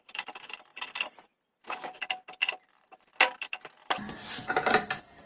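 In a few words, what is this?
power tool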